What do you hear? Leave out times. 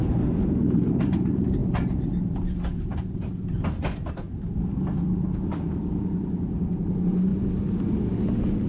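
A truck driving along the road: a steady low rumble of engine and tyres.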